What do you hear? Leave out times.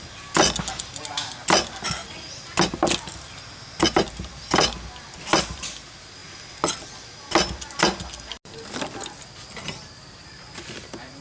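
A cleaver chopping corn cobs and carrots on a thick wooden chopping board.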